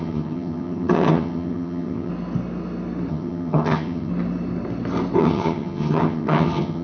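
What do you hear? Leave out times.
Kitchen knife cutting raw bacon on a plastic cutting board.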